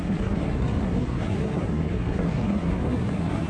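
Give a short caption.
Wind buffeting the microphone.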